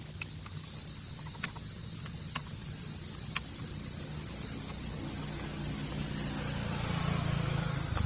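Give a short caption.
Steady high-pitched insect chorus in the surrounding forest.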